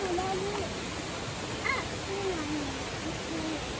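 Shallow stream water running steadily over stones, with a faint wavering hum-like voice over it.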